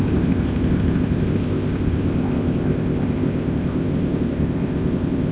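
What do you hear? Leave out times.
Diesel engines of heavy construction machinery (excavators and crawler cranes) running steadily, a continuous low rumble with a faint engine hum and no breaks.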